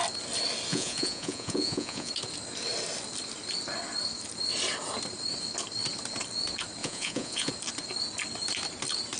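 Eating by hand from a stainless steel plate: fingers scraping and tapping across the metal while gathering rice, with chewing and mouth sounds, heard as many scattered sharp clicks and ticks. A faint steady high-pitched tone runs underneath.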